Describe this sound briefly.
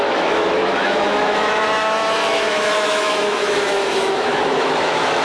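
Super late model stock car V8 engines racing at full throttle in a steady, loud blare of several cars.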